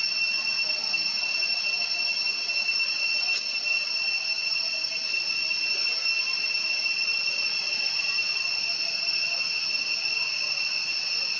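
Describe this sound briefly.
Insect chorus: a steady, high-pitched drone of several held tones over a hiss.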